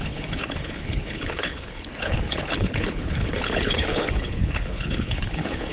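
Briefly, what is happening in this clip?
Vintage bicycle ridden over a rough trail: a continuous rattle and rumble of tyres and frame.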